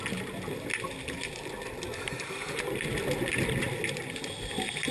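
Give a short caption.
Scuba divers' exhaled bubbles from their regulators bubbling and gurgling, recorded underwater.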